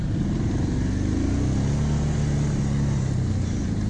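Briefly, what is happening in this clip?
Quad bike (ATV) engine running close to the microphone.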